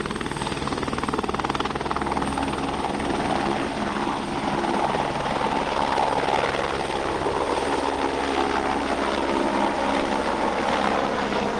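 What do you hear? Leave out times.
Airbus AS350B3 Ecureuil helicopter, its single Arriel 2B turboshaft and main rotor running at flight power on the ground, with a steady rotor beat and a high turbine whine.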